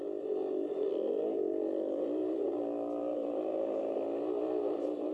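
80cc dirt bike engine running hard under the rider's throttle, its pitch rising and falling as it revs and shifts.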